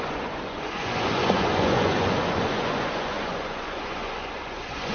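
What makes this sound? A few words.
ocean waves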